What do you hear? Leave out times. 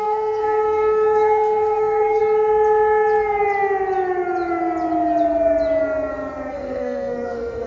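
Civil defence siren test.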